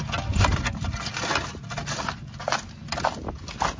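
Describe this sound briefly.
Shovel scraping and scooping on the ground.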